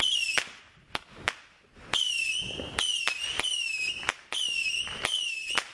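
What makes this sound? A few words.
firework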